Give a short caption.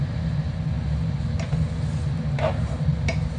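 A wooden spatula stirring a thick mung bean stew in a pan, giving a few short knocks and scrapes against the pan over a steady low rumble.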